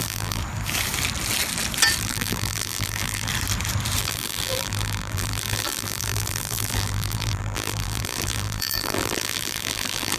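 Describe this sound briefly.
Plastic wrapping crinkling and rustling as a golf practice net's frame poles and fabric are unpacked by hand, with a few sharp clicks of the poles knocking together.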